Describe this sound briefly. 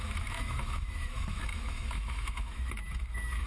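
Airflow buffeting the camera microphone on a hang glider in flight: a loud, steady low rumble of wind. Faint short high chirps come and go.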